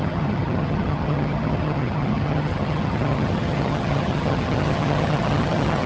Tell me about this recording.
Ein kalte Wind blähst durch eine Baumgruppe. November 1998